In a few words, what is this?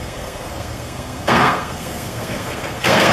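oven rack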